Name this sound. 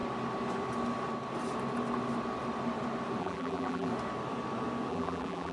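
machine hum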